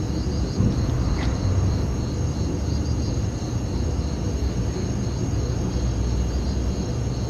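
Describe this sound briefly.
Crickets chirping steadily in an even, pulsing pattern over a low background rumble.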